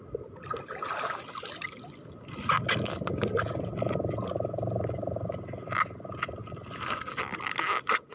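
A fishing line and its foam float hauled up by hand out of the sea: water dripping and splashing, with short knocks and scrapes of handling.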